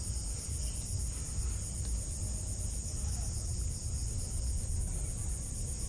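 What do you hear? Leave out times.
Insects trilling steadily at a high pitch.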